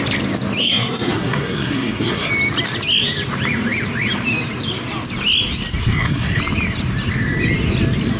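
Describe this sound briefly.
Songbirds chirping and singing in short scattered calls.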